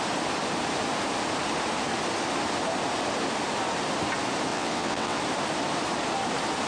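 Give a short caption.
Whitewater rapids rushing over and around boulders: a loud, steady noise of churning water that does not let up.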